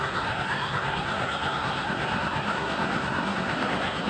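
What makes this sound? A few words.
motorcycle engine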